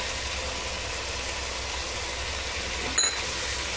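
Chicken frying in masala in a pan on a gas stove: a steady sizzle over a constant low hum, with one short clack about three seconds in.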